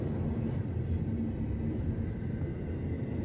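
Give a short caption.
Double-stack intermodal freight cars rolling past.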